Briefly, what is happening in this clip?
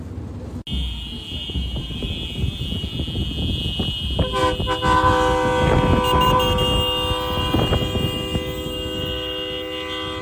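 Vehicle horns held down in a long, steady blare.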